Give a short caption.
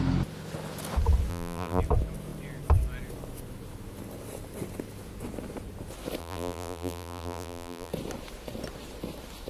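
A military cargo truck's engine running, its pitch climbing steadily as it speeds up.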